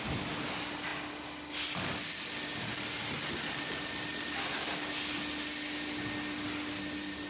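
Hydraulic punching press at work on a sheet of formed plastic cup lids. A steady hum runs underneath, with a knock at the start and another about one and a half seconds in. After the second knock a loud, even hiss carries on until a sharp click near the end.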